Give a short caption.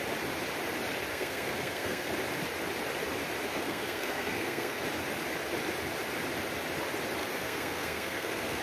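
Shallow, stony river flowing, a steady rushing of water.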